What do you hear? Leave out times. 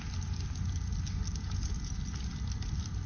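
Footsteps on a paved road over a steady low rumble.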